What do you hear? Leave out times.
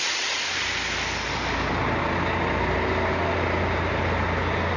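Scania R420 truck's six-cylinder diesel engine idling steadily, with bursts of compressed air hissing from its air system.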